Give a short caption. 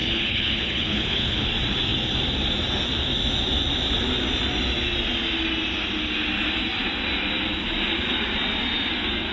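Cessna Citation II's twin Pratt & Whitney Canada JT15D turbofans running as the jet rolls along the runway after landing: a steady high whine over a broad jet rush.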